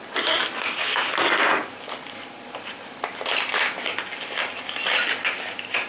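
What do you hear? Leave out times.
Clear plastic zip-lock bags crinkling as they are handled and opened, in several bouts, with small metal hardware (screws, spacers, Allen keys) clinking together.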